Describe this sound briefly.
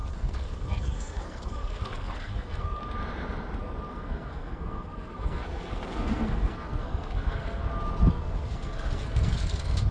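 Wind buffeting the microphone of a moving bicycle ride, coming in gusts, with a faint steady high whine underneath.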